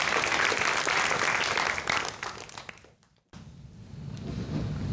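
Audience applauding, dying away over the first two seconds or so, then cut off. After a moment of silence a low steady hum rises.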